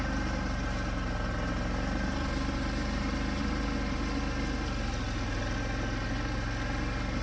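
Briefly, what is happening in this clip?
Polaris Scrambler 1000 ATV's parallel-twin engine running through shallow water, with splashing from the wheels.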